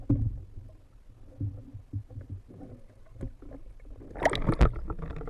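Muffled underwater knocks and water movement around a swimming diver, then loud splashing from about four seconds in as the diver breaks the surface.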